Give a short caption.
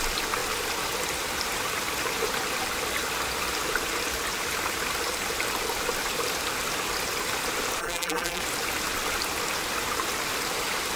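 Small forest mountain stream running steadily over stones, a continuous even rush of water.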